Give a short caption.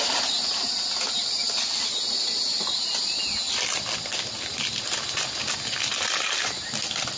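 Insects droning steadily, with scattered rustling, crinkling and sharp clicks of material being handled.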